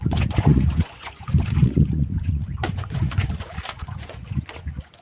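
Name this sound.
water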